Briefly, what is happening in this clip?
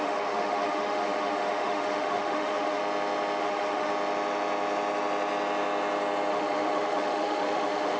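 Powered paraglider engine and propeller running steadily at cruise throttle in flight, a loud, even drone with no change in speed.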